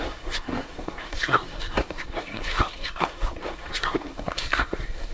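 Close-miked crunching and chewing of a mouthful of frozen shaved ice, a dense run of irregular crisp crunches.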